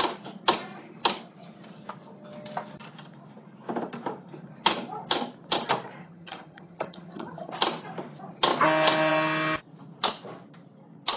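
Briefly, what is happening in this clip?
Woodworking at the bench: a string of sharp, irregular knocks and clicks of tools on wood.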